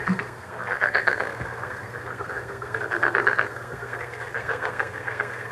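Countryside ambience of frogs croaking in rapid pulsing trills that swell in repeated spells, over a faint steady low hum.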